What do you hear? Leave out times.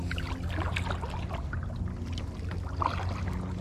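Water lapping and trickling against a kayak hull, with irregular small splashes and drips from paddling, over a low steady rumble.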